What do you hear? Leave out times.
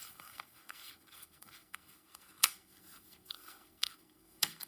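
Plastic Blu-ray case and its paper insert being handled: scattered light clicks and taps.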